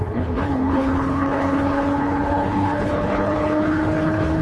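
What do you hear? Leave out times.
Porsche race car's engine, heard from inside the cockpit, accelerating hard under full throttle.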